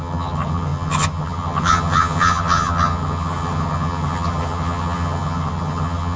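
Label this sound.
crow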